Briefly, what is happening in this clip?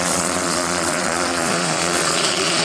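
Several 350cc speedway solo motorcycles racing on a dirt oval. Their engines run hard together, the pitch rising and falling as they are throttled through the laps.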